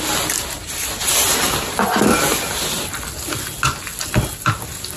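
Hands handling small tableware and an instant-food cup with a peeled paper lid: a few light clicks and taps, the sharpest about two seconds in, over faint rustling.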